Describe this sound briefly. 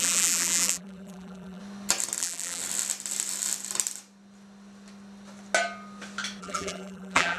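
MIG welder laying tack welds on steel angle iron.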